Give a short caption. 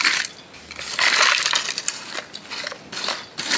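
Hands spreading and pressing moist potting mix into the cells of a plastic seed-starting tray.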